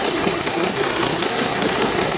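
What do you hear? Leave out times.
Charter fishing boat's engine running steadily, an unchanging drone with no rise or fall in pitch.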